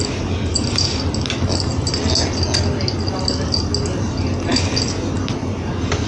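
A cat pawing and biting at a rope on a vinyl floor: scattered small clicks, taps and scuffs, one sharper click about five and a half seconds in, over a low steady hum.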